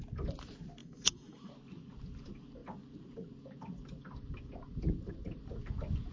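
Low, steady hum around a small fishing boat on a lake, with light scattered ticks, one sharp click a little over a second in and a brief low rumble near the end.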